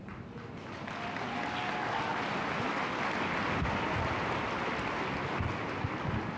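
Audience applause that swells about half a second in, holds, then tapers off near the end.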